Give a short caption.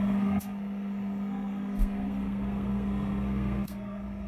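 The Cessna Caravan's PT6A turboprop engine being started. A steady hum carries faint whines that rise slowly as the turbine spools up.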